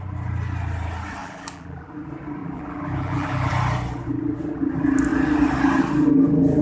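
A low steady hum that swells louder over several seconds and peaks near the end. A few small clicks and rustles come from hands working a plastic syringe apart.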